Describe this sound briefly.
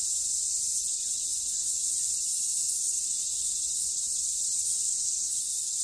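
Cicadas singing: a continuous high-pitched buzzing drone that holds steady without a break.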